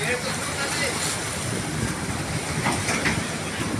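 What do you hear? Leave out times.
Heavy sea and storm wind against a small vessel: a continuous rush of breaking waves and spray against the hull.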